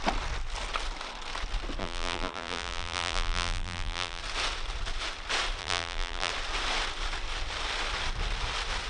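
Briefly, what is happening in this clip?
Clear plastic wrapping and brown packing paper crinkling and rustling as a boxed marine water heater (calorifier) is unpacked and lifted out of its cardboard box, over a steady low rumble.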